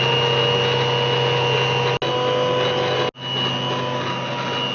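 Electric mixer with twin beaters running at slow speed, a steady motor whine, beating oil and powdered sugar in a steel bowl. The sound drops out briefly about two seconds in and again just after three seconds.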